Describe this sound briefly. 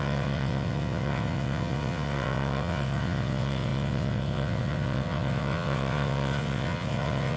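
Cessna 182T Skylane's fuel-injected Lycoming IO-540 six-cylinder engine and propeller running at low power as the plane taxis, a steady drone.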